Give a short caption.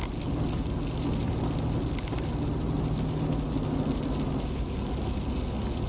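Car driving along a wet road, heard from inside the cabin: a steady engine and tyre drone whose low hum shifts in pitch a few times as the speed changes, with a few faint ticks.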